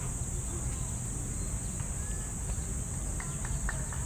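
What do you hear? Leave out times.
Steady high-pitched insect drone over a low traffic rumble.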